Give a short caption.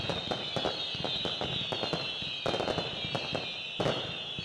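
Professional fireworks display.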